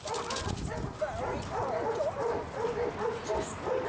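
Several dogs whining and yipping in short, overlapping calls that rise and fall in pitch.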